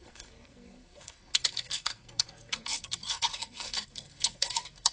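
A metal snake hook clinking and scraping against a ceramic squat toilet pan as it probes through the dirt and leaves inside. It starts about one and a half seconds in as a quick, irregular run of sharp clicks and scrapes.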